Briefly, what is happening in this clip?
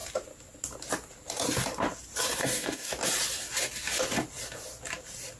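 Australian polymer banknotes and clear plastic binder envelopes rustling and crinkling as they are handled, with scattered light clicks as the binder pages are turned.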